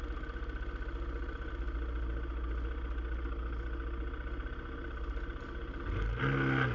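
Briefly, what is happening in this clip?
Quad bike engine running under way.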